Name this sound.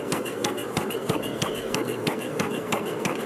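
air engine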